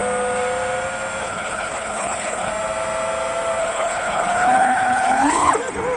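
FPV drone's electric motors and propellers whining steadily. The pitch climbs about four and a half seconds in, then drops and wavers sharply as the throttle is chopped, and rises again near the end.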